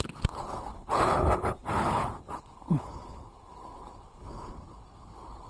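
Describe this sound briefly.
Wind buffeting the microphone of a bicycle-mounted camera while riding, with knocks and rattles from the bike over the road.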